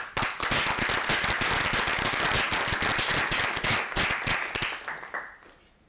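Audience applauding, starting sharply and dying away about four and a half seconds in.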